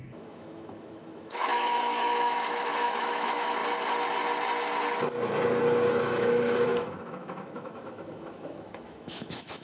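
Drill press running with a steady whine, boring a hole in a wooden block with a tape-marked drill bit; its note changes partway through. It stops about three-quarters of the way in, and a few sharp knocks follow near the end.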